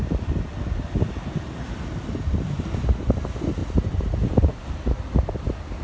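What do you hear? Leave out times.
Wind buffeting the microphone: an irregular low rumble broken by many short, sharp gusts.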